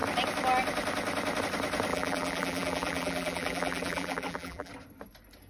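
Brother six-needle embroidery machine stitching at speed, a rapid, even clatter of needle strokes. It winds down and stops about five seconds in, leaving a few separate clicks.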